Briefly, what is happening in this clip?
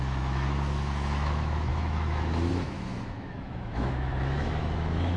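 Diesel engine of a Ford cabover semi tractor pulling under load.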